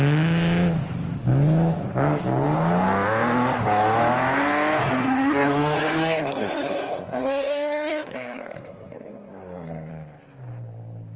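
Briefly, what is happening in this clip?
BMW 325 coupe rally car's straight-six engine revving hard, its pitch climbing and dropping again and again as it accelerates, shifts and lifts over a gravel stage.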